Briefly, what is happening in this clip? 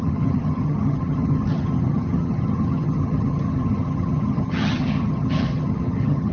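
Steady low hum of a ship's machinery heard on its bridge.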